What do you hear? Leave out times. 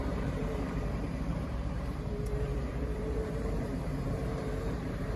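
Kawasaki KCM 11-tonne snow dozer, a wheel loader with a snowplow blade, working its diesel engine under load as the blade scrapes compacted snow off the road surface. A steady deep rumble throughout, with a thin whine that comes and goes.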